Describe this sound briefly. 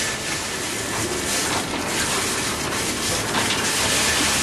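SSI Dual-Shear M100 tire shredder and trommel line running: a loud, steady mechanical din with hiss, scattered clattering knocks and a faint steady high whine.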